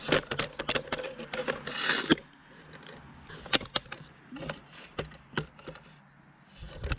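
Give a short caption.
Handling noise from a camera being picked up and repositioned.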